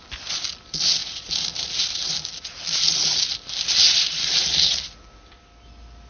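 A pile of old metal coins clinking and jingling against each other as a gloved hand stirs through them on a burlap cloth: dense, rapid metallic clinks that stop about five seconds in.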